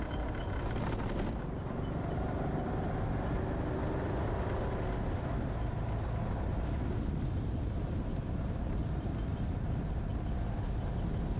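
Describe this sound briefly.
Motorcycle engine running steadily under way, a continuous rumble heard from on the bike.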